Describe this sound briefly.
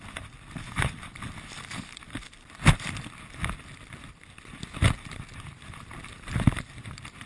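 Skis turning through deep powder snow.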